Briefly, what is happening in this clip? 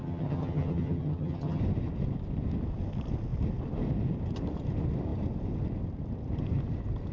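Wind buffeting the microphone of a mountain biker's camera during a fast descent on a dirt trail, mixed with the rumble of the tyres over the ground and a few light rattles from the bike.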